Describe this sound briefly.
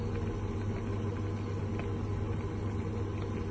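Pot of water at a rolling boil, bubbling with small scattered pops, over a steady low electrical hum.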